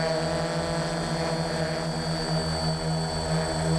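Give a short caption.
Multirotor drone's electric motors and propellers running steadily while it hovers and flies, a buzzing hum made of several steady tones that waver slightly in pitch.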